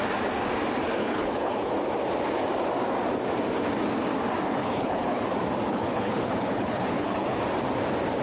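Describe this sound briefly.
RS-25 liquid-hydrogen and liquid-oxygen rocket engine firing on a static test stand: a loud, steady, unbroken rush of rocket exhaust noise.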